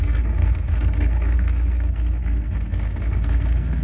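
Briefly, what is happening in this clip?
Dodge Challenger with side-exit exhaust idling with a deep rumble.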